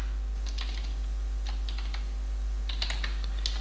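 Computer keyboard keys being pressed in irregular short clicks, over a steady low electrical hum.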